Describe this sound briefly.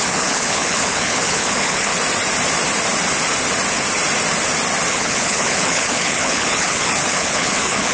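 Small waterfall splashing into a shallow pool: a steady, unchanging rush of falling water with a bright hiss on top.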